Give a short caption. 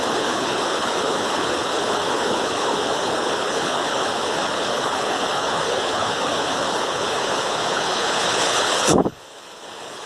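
Steady rush of a river flowing below, an even hiss.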